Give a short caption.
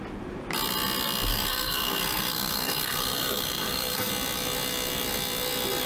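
Small ultrasonic cleaner running with water in its tank: a loud hiss with many steady high whistling tones.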